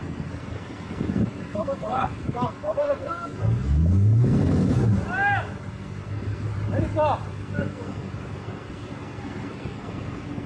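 An SUV's engine revs up briefly about three and a half seconds in, its pitch climbing, then settles to a steady idle.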